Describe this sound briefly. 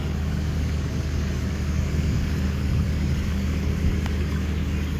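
Muddy floodwater rushing steadily along a flooded road channel, a continuous low rumble with no breaks.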